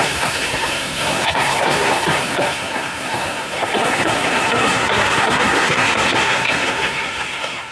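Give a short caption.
A small steam locomotive and its train passing.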